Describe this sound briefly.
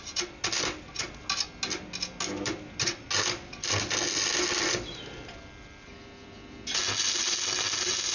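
Stick (arc) welder at work, joining a spanner to a steel disc. First comes a quick string of short crackling bursts as the arc is struck and tacks are made.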